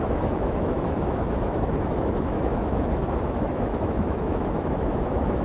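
Steady wind blowing through forest trees: an even, low rushing with no gusts or separate sounds.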